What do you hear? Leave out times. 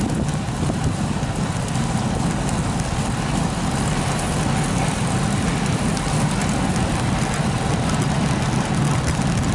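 Steady, low wind rush on the microphone of a camera carried by a cyclist riding at speed.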